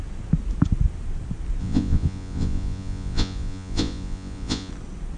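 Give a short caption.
Fingers pressing and rubbing an adhesive patch into the roof channel of a Toyota Prado 150: light scattered clicks and taps.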